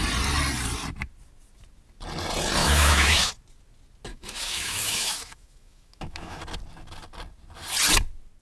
Sound effects > Objects / House appliances
Dare2025-10 Friction - Cardboard x paper
Subject : A recording made for Friction series of dare, Dare2025-10 "Cardboard / Paper". By rubbing a cardboard box with a piece of paper folded in two. H5 placed inside. Date YMD : 2025 June 21 Location : France. Hardware : Zoom H5 XY. Flimsy recording setup on pillow or something. Weather : Processing : Trimmed in Audacity probably some slicing. Normalised.